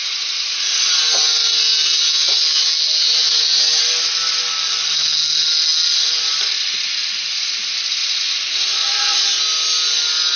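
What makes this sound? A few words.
angle grinder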